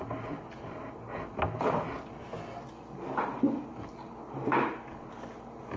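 Eating sounds at a meal of chicken wings eaten with the fingers: a handful of short, separate smacks and light knocks, with lips smacking on fingers.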